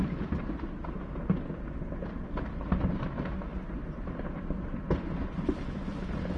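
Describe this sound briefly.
Fireworks going off some way off: a handful of sharp bangs and pops.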